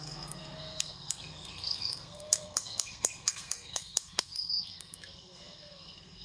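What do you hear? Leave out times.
Sharp clicks and ticks of the hard plastic breaker attachment of a toy RC excavator being handled and turned over.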